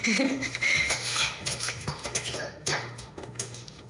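A utensil scraping and clinking in a stainless steel mixing bowl as cake batter is scooped out: a run of light, irregular clicks and scrapes. A brief voice is heard at the start.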